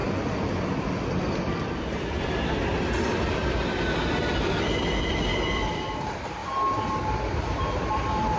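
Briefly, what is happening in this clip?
Metro train running on its rails.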